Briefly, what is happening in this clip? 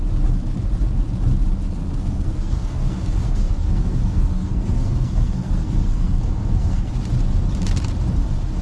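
Steady low rumble of tyres and road noise heard inside a Tesla electric car's cabin while driving on a rain-soaked road. There is no engine sound.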